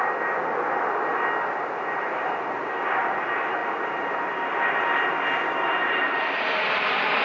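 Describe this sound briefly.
Boeing 777-300ER's twin GE90 jet engines running at taxi power as the airliner rolls along the ground: a steady rushing noise with a thin fan whine on top.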